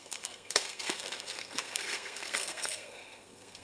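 Small clear plastic zip bag crinkling as it is handled and opened by hand, a run of short crackles that thins out and fades near the end.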